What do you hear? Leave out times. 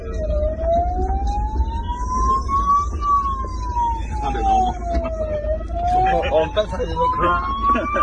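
Police siren wailing.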